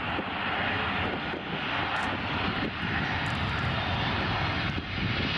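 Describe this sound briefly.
Airbus A320 jet engines during its landing roll down the runway.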